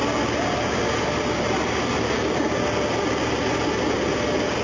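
Steady, loud mechanical noise of dry-dock machinery, unbroken throughout, with faint wavering higher tones over it.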